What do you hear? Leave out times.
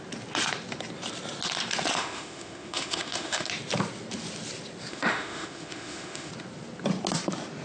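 Clear plastic coin sleeves holding silver rounds crinkling and clicking as they are handled and laid out on a table, in irregular short bursts with a few sharper clicks.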